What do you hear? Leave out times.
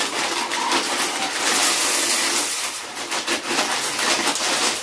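Cornflakes pouring from a foil-lined bag onto a steel plate: the bag crinkling and the dry flakes pattering onto the metal.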